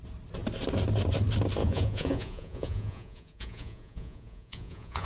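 Plastic mixer-grinder jar being handled on a kitchen counter: irregular clicks, knocks and scrapes, with a low rumble about a second in.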